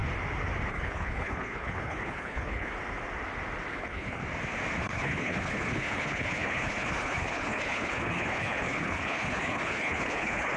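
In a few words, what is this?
waterfall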